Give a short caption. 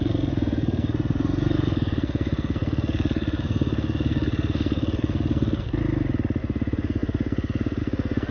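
Dirt bike engine running close to the microphone at low revs, with the pitch rising and falling a little.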